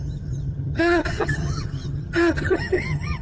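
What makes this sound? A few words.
human voice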